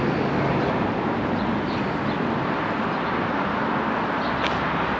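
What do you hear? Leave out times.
Steady urban traffic noise: a continuous rumble of vehicles.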